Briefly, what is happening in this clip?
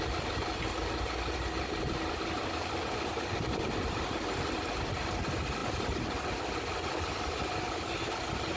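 Street traffic with a heavy vehicle's engine idling close by, a steady low rumble.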